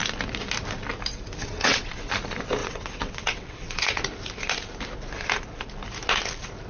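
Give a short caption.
A fresh dyed gym chalk block crushed and crumbled by hand: irregular dry crunching and crumbling throughout, with several sharp snaps as chunks break apart.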